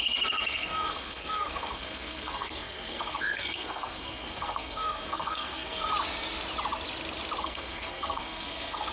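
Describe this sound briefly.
Steady high-pitched insect buzzing with scattered bird calls.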